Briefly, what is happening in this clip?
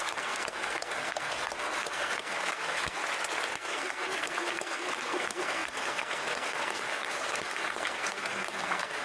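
Theatre audience applauding steadily: many hands clapping densely together, with single claps standing out.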